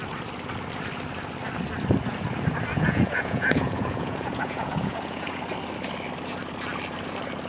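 A flock of Khaki Campbell ducks quacking, with the loudest cluster of calls about two and a half to three and a half seconds in.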